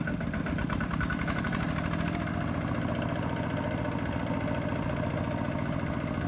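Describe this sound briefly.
Single-cylinder diesel engine of a two-wheel walking tractor running hard with a steady, rapid chug as it hauls a loaded trailer through sticky mud.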